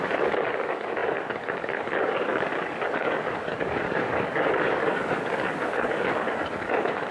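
Fireworks crackling: a dense, continuous stream of small pops with no single big bang.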